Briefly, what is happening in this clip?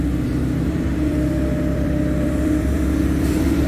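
Hydraulic excavator's diesel engine running steadily at working speed, a constant drone with a strong steady hum.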